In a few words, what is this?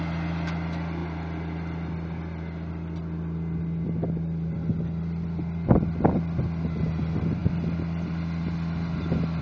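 tractor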